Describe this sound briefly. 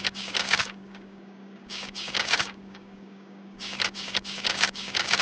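Computer mouse clicking in four quick runs of sharp clicks as a document is scrolled up, over a steady electrical hum.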